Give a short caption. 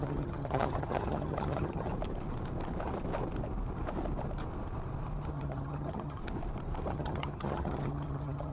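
Loud, steady truck-cab noise on the move.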